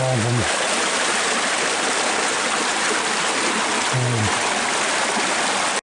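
Spring water running out of a mossy rock face and splashing down onto stones, a loud, steady rushing sound.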